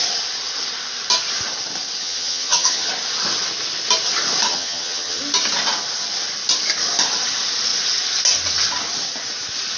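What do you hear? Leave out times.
Chicken and potato masala sizzling in a kadai while a spatula stirs it.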